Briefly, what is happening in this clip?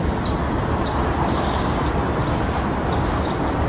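Outdoor city ambience: a steady low rumble of distant traffic with a few faint bird chirps.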